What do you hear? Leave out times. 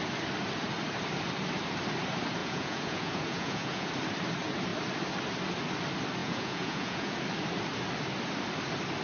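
Rushing water of a rocky river cascading over boulders, a steady full rush.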